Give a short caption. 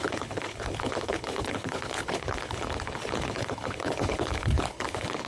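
Irregular patter of water drops and small splashes on shallow floodwater, with two brief low thumps.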